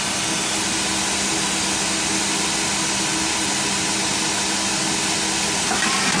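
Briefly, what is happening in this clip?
1997 Citizen Cincom L32 sliding-head CNC lathe running, a steady machine hum with an even hiss.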